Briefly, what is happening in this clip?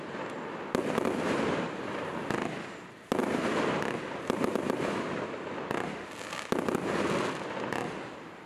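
Celtic Fireworks 'Chop On' firework cake firing, a rapid run of shots and crackling bursts.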